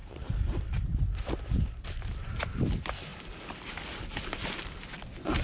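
Footsteps and scuffs on concrete over a low rumble, with scattered clicks and one sharper knock about halfway through as gear is handled.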